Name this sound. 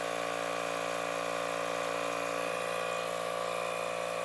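tire inflator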